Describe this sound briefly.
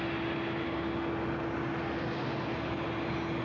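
Airplane engine noise: a steady, even rush with a single held tone running through it.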